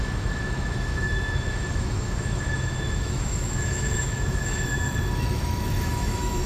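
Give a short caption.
Freight train cars rolling around a sharp curve, their wheel flanges squealing against the rail in several high, steady tones that come and go, over a low rumble of the train.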